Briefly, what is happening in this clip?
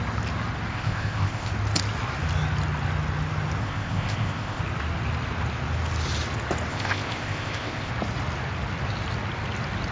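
Steady rush of a small creek's flowing water.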